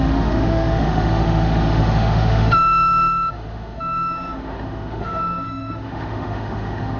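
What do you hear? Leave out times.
Case SV300 skid steer's 90 hp diesel engine running steadily.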